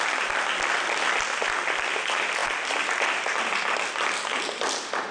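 Audience applauding, with dense clapping that dies away near the end.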